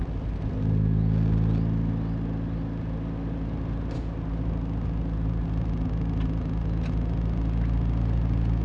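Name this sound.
car engine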